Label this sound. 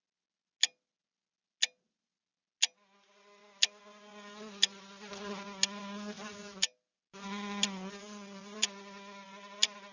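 housefly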